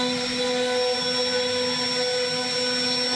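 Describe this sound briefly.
CNC router spindle running at speed while its bit carves a wooden door panel: a steady whine at several fixed pitches over the hiss of the cut.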